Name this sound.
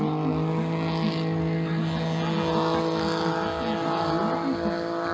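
dirt bike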